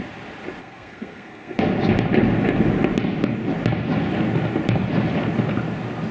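Fireworks salute: about one and a half seconds in, a sudden rumble of bursting shells sets in, with a string of sharp cracks, the loudest about one and a half, three and a half and four and a half seconds in, then dying away.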